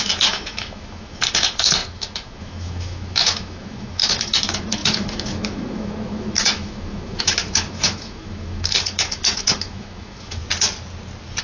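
A hen pecking at peanuts on a litter floor, her beak striking in quick clusters of sharp clicks, about one cluster a second.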